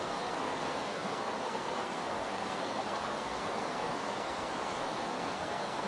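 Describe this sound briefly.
Mountain stream rushing and splashing over boulders and small cascades, a steady, unbroken rush of water.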